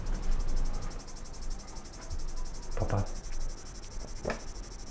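A cricket chirping steadily in a fast, even pulsing trill, with two short louder noises about three and four and a half seconds in.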